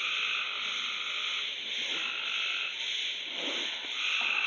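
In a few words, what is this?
frogs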